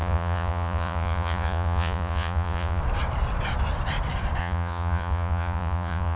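Two French bulldogs playing tug with a rope toy: many short, sharp breathy and scuffling sounds from the dogs over a steady low rumble.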